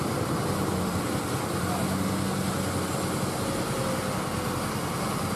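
Heavily loaded multi-axle goods lorry's diesel engine running steadily at low revs as the truck crawls through soft mud, with a low, even engine drone.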